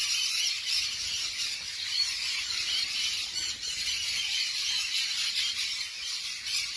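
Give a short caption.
A flock of green-cheeked conures calling continuously: many shrill, high-pitched squeals and chatters overlapping at a steady level.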